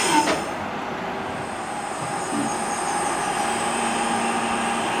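A Class 323 electric multiple unit's falling motor whine breaks off about half a second in; then a steady electrical hum with a thin high whine from a Class 323 standing at the platform, a low steady tone joining about halfway through.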